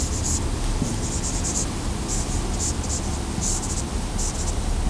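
Whiteboard marker scratching and squeaking across the board in short, irregular strokes, over a steady low hum.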